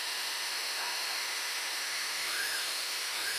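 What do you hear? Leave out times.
A toy 1:10-scale RC pickup's electric drive motor and gears whirring steadily at full throttle, its wheels spinning freely in the air, in normal power mode rather than the twin-battery turbo mode.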